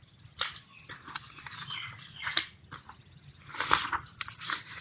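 Sheets of card and chart paper being handled and shuffled, with irregular rustles and crackles.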